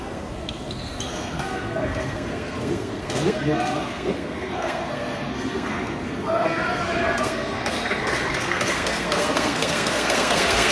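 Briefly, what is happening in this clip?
Indoor basketball game: a ball bouncing on the hardwood court amid crowd chatter and voices in a large hall.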